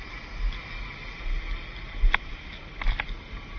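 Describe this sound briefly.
Small quadcopter's brushless motors and propellers hovering with a steady faint whine.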